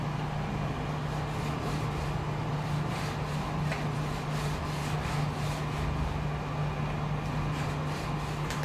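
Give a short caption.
Steady fan hum from an Ender-3 3D printer with its nozzle heated, with a sheet of paper rustling and sliding under the nozzle now and then, the paper test for the nozzle-to-bed gap during bed levelling.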